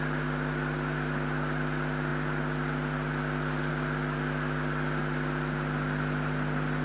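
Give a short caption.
A steady, unchanging hum made of several fixed tones over a hiss.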